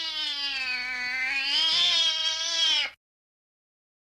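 One long, drawn-out cat yowl that sags a little in pitch, rises again, and cuts off suddenly near the end.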